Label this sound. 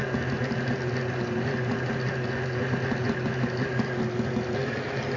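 stand mixer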